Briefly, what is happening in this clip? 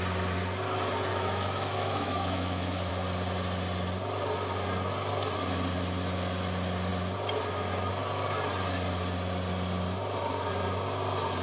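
Kubota DC60 combine harvester's diesel engine running hard as the tracked machine tries to pull itself out of sticky mud it is bogged in, without getting free.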